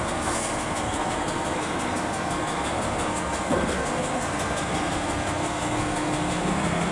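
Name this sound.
truck engine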